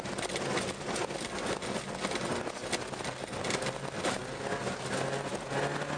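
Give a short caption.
Car engine heard from inside the cabin.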